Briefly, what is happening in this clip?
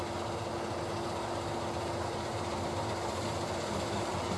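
Bakhsish 930 combine harvester running while it cuts wheat: a steady machine noise with a low hum and a held tone, growing gradually louder as the combine comes closer.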